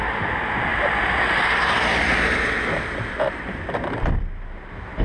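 A rushing noise that swells and fades, then two sharp clunks about a second apart near the end as a car door is opened and handled.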